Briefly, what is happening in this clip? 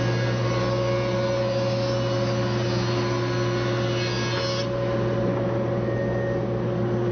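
Thickness planer and dust collector running with a steady hum.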